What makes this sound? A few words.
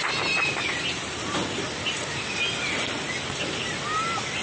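bird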